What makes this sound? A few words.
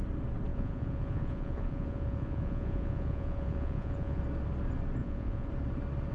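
tractor engine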